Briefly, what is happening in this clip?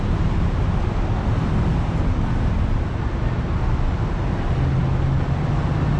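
Road traffic noise: a steady rumble of vehicles passing on the road.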